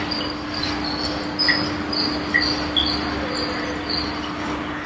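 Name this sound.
chirping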